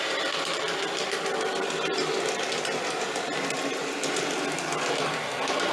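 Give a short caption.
N gauge model train running on the layout's track: a steady small-motor whir with irregular clicks of wheels on the rails.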